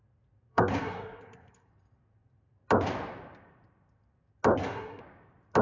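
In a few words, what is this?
gunshot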